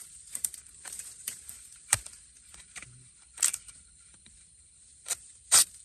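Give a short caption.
Long-handled steel digging spade chopping into loose soil and through the base of a wild bamboo shoot: a few scattered sharp chops.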